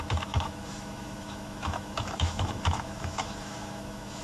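Typing on a computer keyboard: a quick run of about five keystrokes at the start, then a second run of about six keystrokes in the middle.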